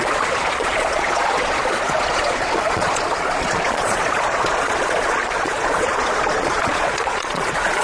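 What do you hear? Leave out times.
Shallow rocky stream trickling and babbling over stones, with a few scattered clicks.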